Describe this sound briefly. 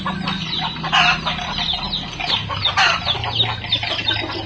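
Free-ranging farmyard chickens clucking.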